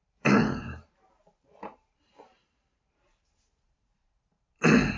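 A man's voice making two loud, breathy non-word sounds close to the microphone, each about half a second long and about four seconds apart, with faint mouth noises between.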